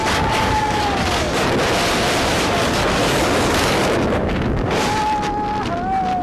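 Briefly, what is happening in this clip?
Steel hyper roller coaster train running at speed, with a loud rush of wind on the microphone and the rumble of the train on its track. Riders' drawn-out screams rise and fall again and again over the noise.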